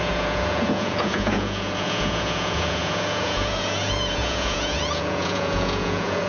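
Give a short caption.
Tracked hydraulic excavator running under load, its steel bucket scraping and knocking against a brick retaining wall and concrete.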